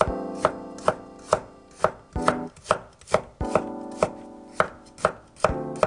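Kitchen knife slicing garlic cloves on an end-grain wooden chopping board: the blade knocks on the wood in a steady rhythm, about two to three strokes a second.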